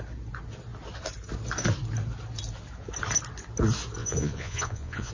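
Two small dogs play-fighting, mouthing and play-biting at each other. It is quiet at first, then from about a second in come short snaps, scuffles and brief grunting sounds.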